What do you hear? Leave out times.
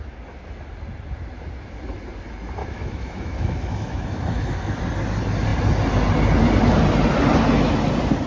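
Great Western Railway HST with Class 43 diesel power cars running along the platform.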